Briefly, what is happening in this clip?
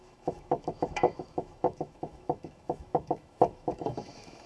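Rubber-jacketed electrical cord being pulled hand over hand and dragged across a wooden table.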